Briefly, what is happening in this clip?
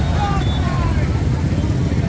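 Many motorcycle engines running together in a slow-moving rally, under the voices of a large crowd calling and talking over one another.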